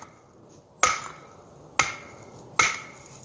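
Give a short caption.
Batoning: a wooden baton strikes the spine of a D2-steel Bobcat Kukri Bowie knife, driving the blade down through a split of firewood. Six sharp knocks at an uneven pace, each with a brief metallic ring from the blade; the last one is softer.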